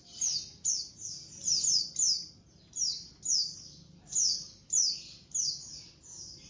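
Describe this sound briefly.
Female white-eye (pleci) calling noisily.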